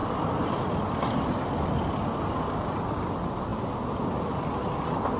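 Steady low rumble of city street traffic, with no distinct engine notes or impacts standing out.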